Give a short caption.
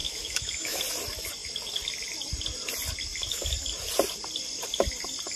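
Close, wet eating sounds: chewing, lip-smacking and fingers mixing rice and fish, in short irregular clicks and squelches. Behind them runs a steady high chirring of night insects, such as crickets.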